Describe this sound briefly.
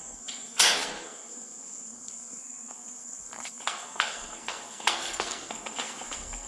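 Insects droning in one steady high tone.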